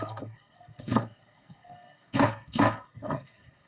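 Kitchen knife chopping a zucchini on a cutting board: about seven knocks of the blade striking the board at an uneven pace, some in quick pairs, with short pauses between.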